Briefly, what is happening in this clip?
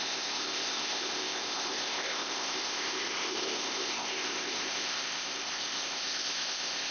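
Oxygen–methane cutting torch of a Zinser CNC 2030 gantry cutter hissing steadily and loudly as its jet flame-cuts through 35 mm steel plate.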